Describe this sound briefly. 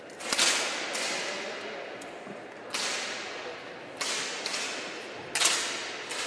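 10 m air pistol shots from several shooters firing in turn: about seven sharp cracks at irregular intervals, each echoing through the hall.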